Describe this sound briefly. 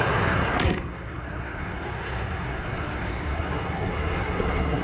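Mercedes OM648 inline-six diesel idling with the hood open.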